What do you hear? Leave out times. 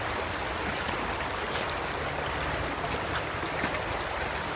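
Shallow rocky creek running, a steady rushing of water over stones.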